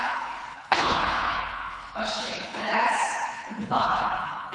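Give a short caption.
A woman's voice sounding out the rhythm of the dance in short wordless syllables, over thuds of dance steps and stamps on the studio floor.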